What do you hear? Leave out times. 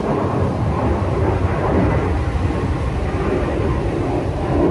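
A loud, continuous low rumble with no clear tone or rhythm.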